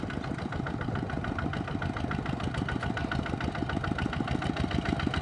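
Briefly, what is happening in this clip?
Single-cylinder diesel engines of two-wheel walking tractors hauling loaded trailers, chugging steadily as a convoy approaches.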